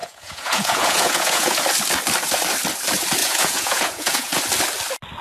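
A man diving onto a shallow, muddy creek bed and sliding through the water: a long run of crackling, scraping and splashing with many sharp clicks, cut off suddenly near the end.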